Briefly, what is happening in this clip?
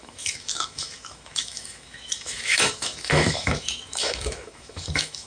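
Two people eating rice and curry with their hands from steel plates: chewing with irregular short clicks and scrapes of fingers mixing rice on the metal.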